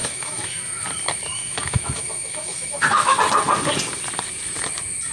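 A chicken clucking in a short run of calls about two and a half seconds in, over faint rustling and soft clicks of newspaper being folded.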